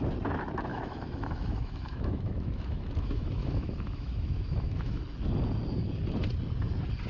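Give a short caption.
Mountain bike riding over dirt singletrack: wind buffeting the action-camera microphone, with the tyres rolling over dirt and stones and the bike giving many small rattles and knocks.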